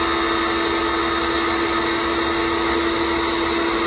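An 1800 PSI pressure washer running steadily with a constant whine, driving water through a sewer jetter hose and nozzle fed into a kitchen drain line.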